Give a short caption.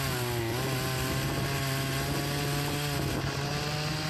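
Troy-Bilt TB4218 42cc two-stroke chainsaw running at high revs while cutting into an oak stump.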